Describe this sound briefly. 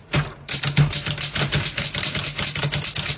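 1933 Corona 4-bank portable typewriter being typed on.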